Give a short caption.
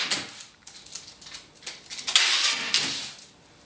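Packing tape being pulled off a handheld tape gun to seal a cardboard box: three long, loud rasping pulls with short pauses between.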